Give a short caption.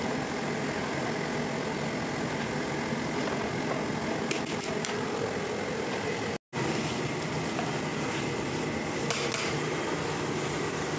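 A steady, loud low rumble that does not change.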